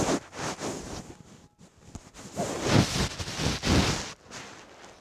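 Handling noise from a phone being moved about in the hand: loud rustling and rubbing over the microphone in irregular bursts for about four seconds, dying down near the end.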